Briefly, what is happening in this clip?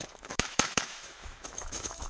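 Rapid gunfire from a CMMG pistol-caliber carbine: sharp shots fired mostly in quick pairs.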